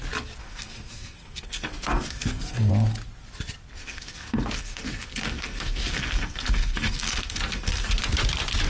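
Crinkling rustle of Tyvek house wrap and light wooden knocks as OSB furring strips are handled and pressed onto the wrapped wall around a window, with a couple of sharp knocks in the first half and busier rustling and clicking from about five seconds in.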